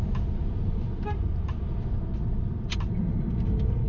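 Car interior road noise while driving: a steady low rumble of engine and tyres, with a few short clicks scattered through.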